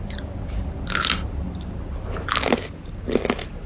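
A few faint, short crunching noises, the clearest a little over a second in and the others near 2.5 and 3.5 seconds.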